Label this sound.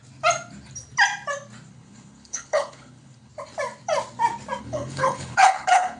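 dog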